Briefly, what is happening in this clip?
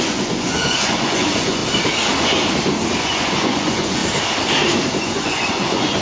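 Long freight train passing close by, its wagon wheels clattering over the rail joints in a continuous run of clacks.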